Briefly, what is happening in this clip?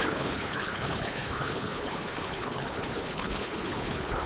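A faint, steady watery sound of liquid.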